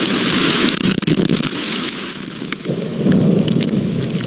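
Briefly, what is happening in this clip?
Heavy rain falling steadily during a thunderstorm, with thunder rumbling low underneath.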